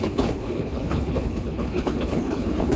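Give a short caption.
Kalka–Shimla narrow-gauge toy train coaches rolling along the track, heard from an open window: a steady rumble with the rapid clicking and clacking of the wheels over the rails.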